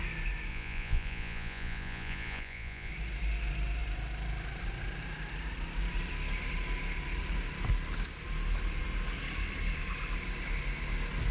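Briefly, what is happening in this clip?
Go-kart engine heard from on board during a race, its note repeatedly climbing as it accelerates and dropping as it lifts for the corners, with another kart's engine close ahead.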